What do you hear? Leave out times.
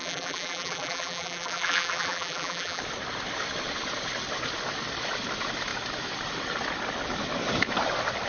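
Oxy-propylene cutting torch on a CNC table hissing steadily as its oxygen jet cuts through steel plate.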